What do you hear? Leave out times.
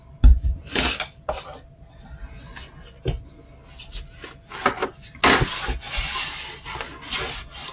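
Cardstock and chipboard rubbing and scraping as a cylindrical bottle is run along the paper to press it down.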